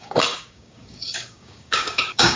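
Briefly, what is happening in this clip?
Hands handling plastic toy containers and a plastic bottle: scattered clicks, knocks and rattles as lids are worked and the containers are handled, with short rustling bursts as glitter and sequins are shaken out.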